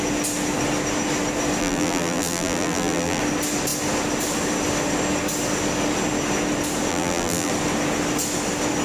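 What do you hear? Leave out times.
Full-servo adult diaper pull-up pant making machine running at high speed: a loud, steady mechanical din with a constant hum and a high steady tone, peppered with quick clicks.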